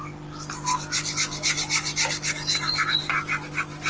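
Boiled potatoes being grated on a hand grater: quick, repeated scraping strokes, starting about a second in.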